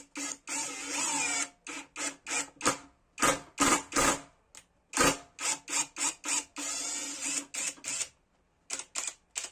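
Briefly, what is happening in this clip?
Topshark 18 V cordless impact driver with a drill bit boring into a pine block.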